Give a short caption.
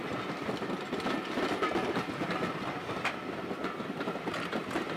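Hunslet Austerity 0-6-0 saddle tank steam locomotive hauling a passenger train past, growing louder as it approaches.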